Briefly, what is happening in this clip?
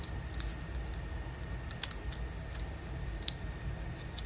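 Scattered light clicks and taps from a small 3D-printed plastic clip being handled in the fingers, over a faint steady low hum.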